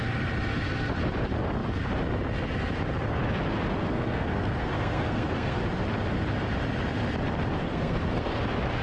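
1997 Polaris XLT snowmobile's three-cylinder two-stroke engine running steadily while under way on the trail.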